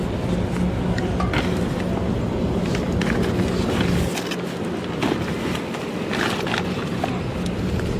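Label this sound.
plastic bag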